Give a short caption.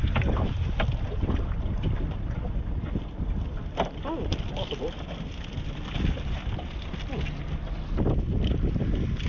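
Wind buffeting an action camera's microphone, a loud, steady low rumble, broken by scattered knocks and rattles from the crab pots being handled on the boat.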